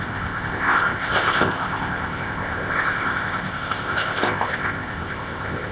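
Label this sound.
waves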